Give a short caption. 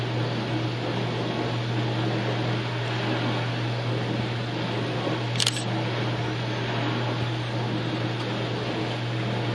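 Steady low hum and hiss of a home camcorder's running tape mechanism.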